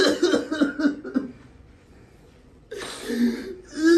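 A man coughing in two bouts, harsh with throat-clearing, with a short lull in between.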